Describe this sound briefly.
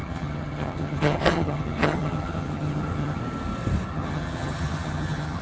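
Farm loader and tractor diesel engines running steadily, with sharp metallic clanks.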